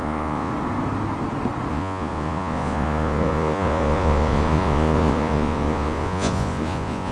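Steady outdoor background rumble, low and even, swelling a little around the middle, with one light click near the end.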